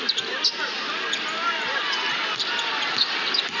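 A basketball being dribbled on a hardwood arena court, sharp bounces over a steady crowd hum.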